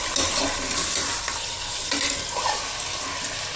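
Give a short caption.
Raw chicken and fresh mint and coriander sizzling in the still-hot oil left from frying onions in a pressure cooker, the stove already off, while a steel spoon stirs them with scattered sharp knocks and scrapes against the pot.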